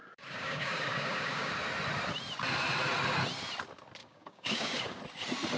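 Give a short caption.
Cordless drill driving an ice auger, boring a hole through the ice with a steady grinding whir.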